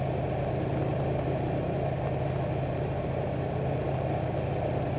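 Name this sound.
airboat engine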